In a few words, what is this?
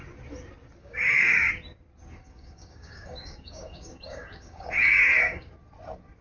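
bird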